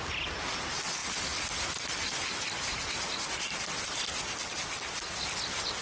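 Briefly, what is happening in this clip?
Open-air natural ambience: a steady hiss with scattered small ticks and patters and a few short, high bird calls.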